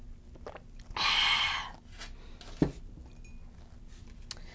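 A short, loud breathy rush about a second in, then a single sharp clink with a dull knock near three seconds: a coffee mug being set down on the table after a drink.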